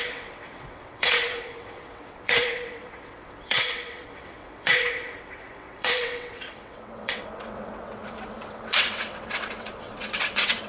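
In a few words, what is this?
sledgehammer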